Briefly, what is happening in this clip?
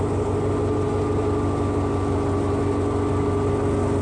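Wheat thresher running steadily: a loud, constant machine drone with a steady hum.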